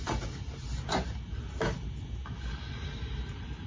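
Three light clicks of small game pieces and objects being handled on a tabletop board game, the loudest a little before two seconds in, then faint room tone.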